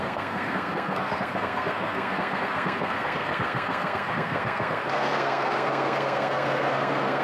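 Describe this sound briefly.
A distant locomotive-hauled train running along the line over wind on the microphone.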